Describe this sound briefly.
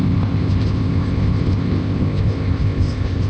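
Alishan Forest Railway narrow-gauge passenger train running, heard from inside the carriage as a steady low rumble of wheels on rails.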